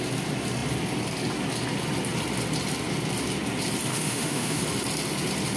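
Vegetable broth at a rolling boil in a pot on a gas burner: a steady bubbling hiss.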